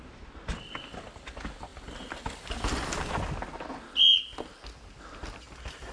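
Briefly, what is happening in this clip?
Downhill mountain bike ridden hard over a rough dirt and root trail: tyre noise with repeated knocks and rattles from the bike, louder in two stretches and easing off in between.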